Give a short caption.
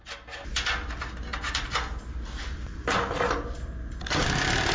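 Metal clinks and knocks as the marker light and bracket are handled and fitted.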